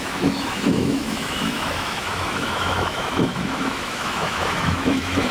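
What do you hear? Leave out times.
Motorcycle riding along a road: its engine runs steadily under road and wind noise, with wind buffeting the microphone in several short gusts.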